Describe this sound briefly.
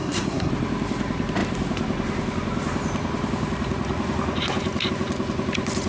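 Jute leaves being plucked by hand: crisp snaps and rustles as leaves are torn from the stems, in irregular clusters. Underneath runs a steady engine drone.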